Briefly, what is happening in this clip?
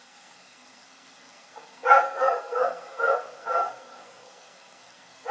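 A dog barking.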